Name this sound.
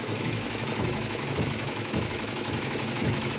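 machinery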